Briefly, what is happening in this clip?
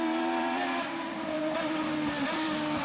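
Suzuki GSX-R1000 inline-four motorcycle engine in a race car revving very high, climbing in pitch through the gears with a brief break at each upshift.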